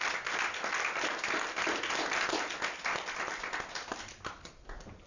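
Audience applauding, dense clapping that thins out and dies away near the end.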